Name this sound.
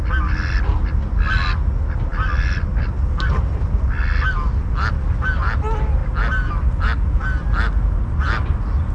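bird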